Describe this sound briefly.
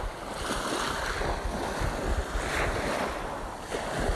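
Small waves breaking and washing up over a coarse sandy shore, surging several times, with wind buffeting the microphone as a low rumble.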